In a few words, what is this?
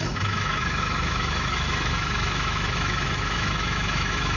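air compressor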